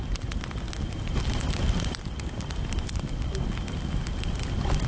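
Wood campfire of large logs burning, with many sharp crackles and pops over a steady rushing noise.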